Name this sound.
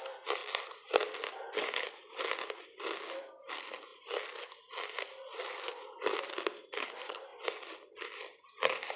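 chewing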